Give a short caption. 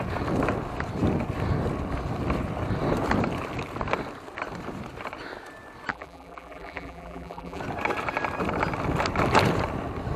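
Giant Talon 3 hardtail mountain bike ridden over a rough trail: tyre noise on dirt with frequent knocks and rattles from the bike.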